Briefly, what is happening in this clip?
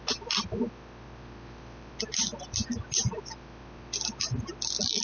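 Shiny plastic wrapping being picked and peeled off a Mini Brands surprise ball: scattered clicks and crackles.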